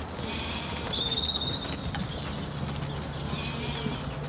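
A flock of Zwartbles sheep and lambs trotting along a grassy lane, heard faintly as soft hoof and footstep patter. A bird gives a thin, high whistled call about a second in, and shorter ones later.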